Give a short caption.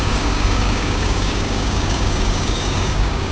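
Steady low rumble and hiss of road traffic mixed with construction equipment at an excavation.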